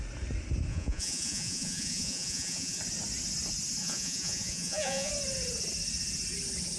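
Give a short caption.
A silver tabby cat meowing several times.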